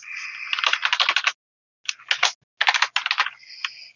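Typing on a computer keyboard: two quick runs of keystrokes, the first about a second in and the second about two seconds in.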